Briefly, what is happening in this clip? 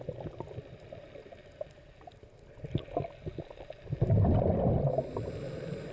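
Underwater water noise against a submerged camera.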